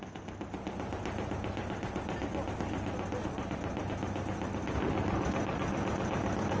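Diesel engine of the 1948 single-screw harbour tug Kent running, a rapid, even knocking beat over a steady low hum, louder from about four and a half seconds in.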